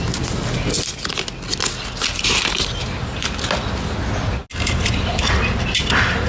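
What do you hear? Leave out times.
Plastic and paper wrapping being peeled and torn off a spool of flux-core welding wire: crinkling and tearing with many short, sharp crackles.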